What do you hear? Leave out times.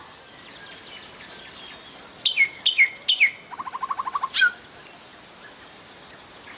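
Thrush nightingale singing, one short strophe after another with pauses between them: sharp downslurred whistles, a fast rattling run of notes, a series of falling notes and dry clicks. It ends in a dense, very fast trill.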